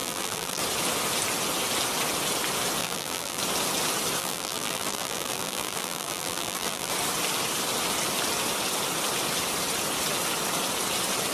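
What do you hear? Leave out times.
Steady rain hissing throughout.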